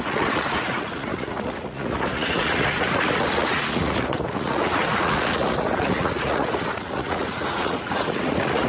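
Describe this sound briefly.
Wind buffeting the microphone during a run down a groomed ski slope.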